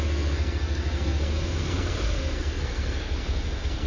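Motorcycle engine running as the bike pulls away slowly from a stop, heard from the rider's seat as a steady low engine sound, with a faint rise in pitch about two seconds in.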